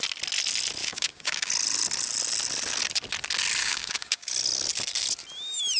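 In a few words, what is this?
hand saw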